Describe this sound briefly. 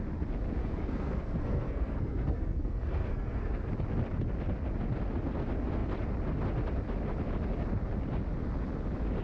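Steady wind noise on the microphone aboard a cruise ship at sea, heaviest in the low end, over the rush of the open sea.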